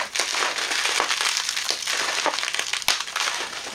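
Bubble wrap crinkling and crackling as it is pulled off a small camera lens by hand, with irregular clicks and one loud sharp snap about three seconds in.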